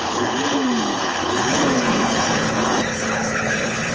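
Big engines of lifted Ford Super Duty mud trucks: revved up and down three times, then held at a steady pitch through the mud.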